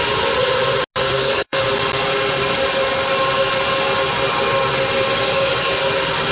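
Electric guitar drone: a steady, dense wash of distorted sustained guitar with a few held tones, not changing. The audio drops out twice very briefly, about a second in and again half a second later.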